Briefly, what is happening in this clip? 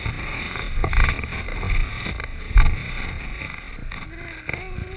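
Muffled rubbing and irregular knocks from a GoPro strapped to a dog's back, jostled against fur and harness as the dog moves through snow.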